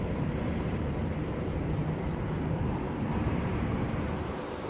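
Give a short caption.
Twin-engine jet airliner taxiing some way off, its engines giving a steady rumble and hiss.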